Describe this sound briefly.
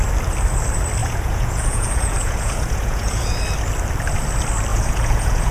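Shallow tidal creek water running steadily over gravel, a continuous soft rush and trickle.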